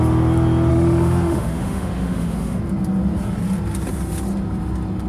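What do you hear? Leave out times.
The V8 engine of a 2015 Dodge Charger SRT 392, a 6.4-litre HEMI, heard from inside the cabin while lapping a race track. Its pitch climbs under acceleration several times and falls back between pulls.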